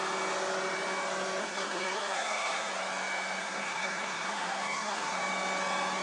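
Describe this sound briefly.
Corded electric leaf blower running steadily, a loud motor whine over a constant rush of air, blowing over a horse's wet coat to dry it. Its pitch shifts slightly as the nozzle is moved around.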